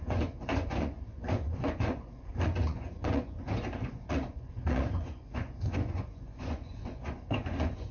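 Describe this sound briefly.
Front-loading washing machine in its wash cycle: the drum tumbling wet laundry, with repeated sloshes and soft thuds of the load dropping over a low motor hum.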